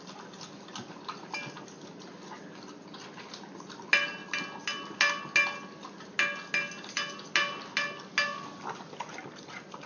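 Two dogs, one a Samoyed puppy, lapping and licking a wet mash of dog food from stainless steel bowls. Soft licking at first; from about four seconds in, quick repeated clinks, roughly four a second, as tongues and muzzles knock the metal bowls and set them ringing.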